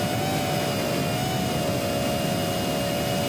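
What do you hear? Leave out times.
Brushless motors and propellers of a GEPRC CinePro 4K cinewhoop FPV drone whining steadily in flight, heard through the drone's own camera over a loud hiss of wind and prop wash. The whine is several close tones that drift apart and back together a few times as the throttle changes.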